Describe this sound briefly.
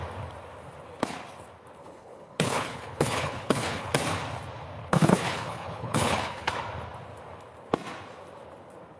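Pirotecnica Cavour daytime fireworks: aerial shells bursting overhead in a rapid, irregular string of sharp bangs, each echoing. The bangs come in flurries that start afresh several times.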